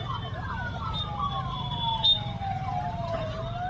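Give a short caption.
Siren of the rally's escort vehicle wailing.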